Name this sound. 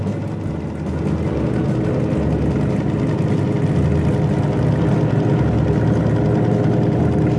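airboat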